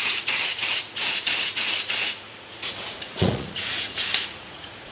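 Spray paint hissing onto a masked lathe handwheel in about a dozen short bursts, two or three a second at first, then more spaced out after a pause. There is a brief knock about two thirds of the way through.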